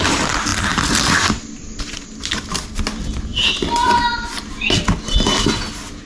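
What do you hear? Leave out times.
Cardboard shipping box being opened by hand: tape and plastic packing-list pouch peeled off, and flaps pulled and folded back, in irregular rustling and scraping bursts. A few short high-pitched squeaks sound in between.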